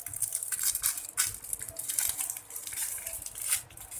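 Plastic piping bag crinkling irregularly as its end is twisted and tied.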